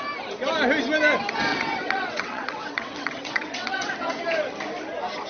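Speech only: several voices shouting and calling over one another, players and spectators during rugby play.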